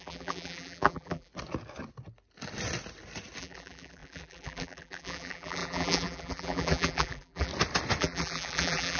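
Plastic zip-lock bag crinkling and rustling as broken fused-glass fragments are tipped from it into a plastic tub, with many small clicks of glass pieces. A few light taps come first, and the rustling and clicking start about two and a half seconds in and get louder in the second half.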